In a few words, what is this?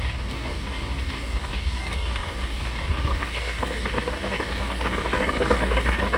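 boiling stew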